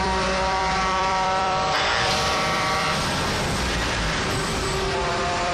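Convoy of heavy tractor-unit trucks driving past with diesel engines running, under steady held tones that change pitch a couple of times.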